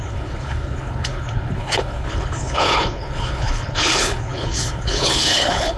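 A man's heavy breathing from the exertion of dumbbell curls: four loud exhales and gasps a second or so apart, with one sharp click about two seconds in.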